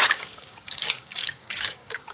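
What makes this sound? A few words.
pouring water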